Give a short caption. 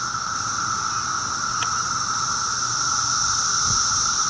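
A loud chorus of Brood II periodical cicadas singing: a steady din at two pitches, a lower buzz and a higher one.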